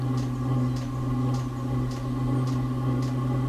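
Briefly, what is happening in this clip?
Chinese diesel heater's exhaust running at the outlet of its 6-metre extension pipe.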